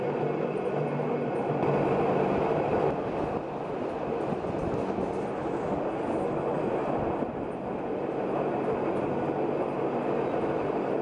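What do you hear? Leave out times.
Pilatus Railway electric rack railcar climbing the steep track, running steadily: rumble of the wheels and rack gearing with a steady motor whine, heard from an open window of the car.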